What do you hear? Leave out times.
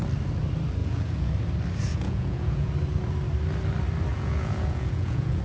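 Vehicle engines running as a steady low rumble.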